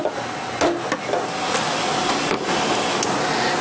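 A few sharp clicks and knocks, about four in four seconds, from a glass cup and a steel milk pitcher being handled on a café counter, over a steady background hum.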